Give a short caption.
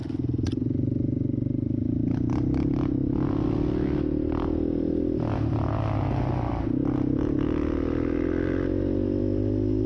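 Yamaha ATV's single-cylinder engine running while riding, its revs rising and falling over and over with the throttle, with rattling from the machine over rough ground and a few sharp knocks.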